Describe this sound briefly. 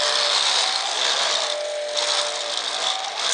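Radio-controlled toy road roller with its drum vibration switched on, rattling steadily as it drives over crushed gravel.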